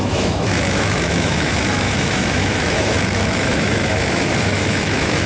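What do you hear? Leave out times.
Steady machine din of a garment factory floor: industrial sewing machines running, with a low hum underneath.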